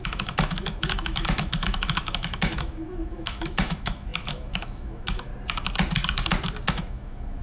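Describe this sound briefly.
Typing on a computer keyboard: bursts of rapid keystrokes, with pauses and single key presses between them, over a low steady hum.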